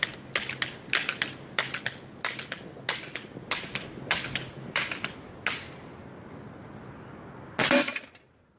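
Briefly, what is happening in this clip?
A rapid string of gunshots.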